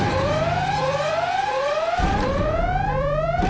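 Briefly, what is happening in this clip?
A siren-like alarm effect.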